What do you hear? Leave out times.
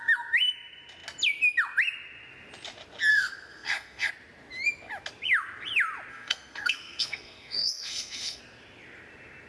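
Male superb lyrebird singing a long, varied medley of mimicked calls.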